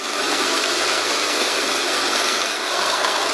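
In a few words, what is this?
electric drill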